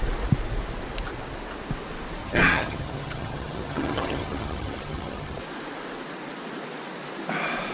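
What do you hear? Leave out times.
Trout stream running steadily, with a few louder swells of splashing water.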